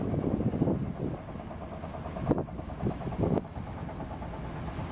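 An engine running steadily with a regular beat, under several gusts of wind buffeting the microphone.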